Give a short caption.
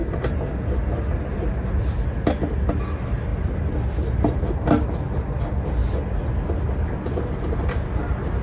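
Hands working at a motorcycle's fuel petcock: scattered small clicks and scratching of parts being handled, with a few sharper taps, over a low steady hum.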